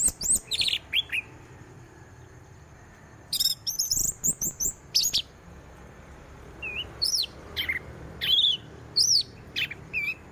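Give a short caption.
Caged orange-headed thrush singing in the relaxed 'teler' style.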